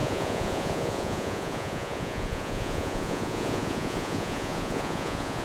sound of the waves
Zoom H6 + Rode NT4
Taitung County, Taiwan, 29 October